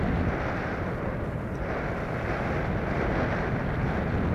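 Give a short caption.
Airflow rushing over the onboard camera of an EasyGlider Pro RC model glider in flight, a steady noisy wind rush that swells and eases.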